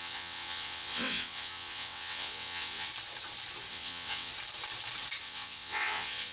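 Hot oil sizzling and crackling in a frying pan as deep-fried, breadcrumb-coated chicken balls are scooped out with a slotted metal spoon, with one louder knock about a second in.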